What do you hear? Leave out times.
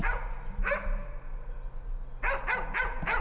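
Swedish grey elkhound bay-barking at wild boar.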